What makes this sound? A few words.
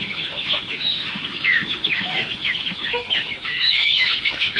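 duckling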